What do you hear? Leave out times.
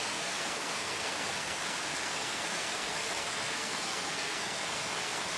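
Heavy rain pouring down in a steady, even rush, with storm runoff water flowing.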